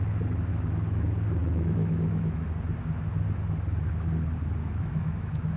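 Low, steady engine rumble with a deep hum, easing off slightly near the end.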